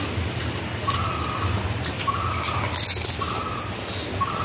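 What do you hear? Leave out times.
Eating sounds of fuchka (panipuri): sharp clicks and crunches of the crisp hollow puri shells being bitten and chewed.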